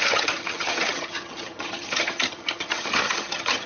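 Paper wrapper crinkling and rustling as it is handled close to the microphone, in dense, irregular crackles.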